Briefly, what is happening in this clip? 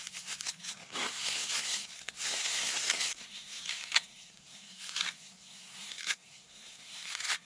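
Dry tree bark being torn and rubbed apart by hand into fine tinder fibres.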